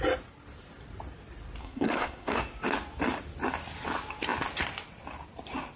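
A person biting into and chewing a roasted broad bean crisp: a string of crisp crunches starting about two seconds in.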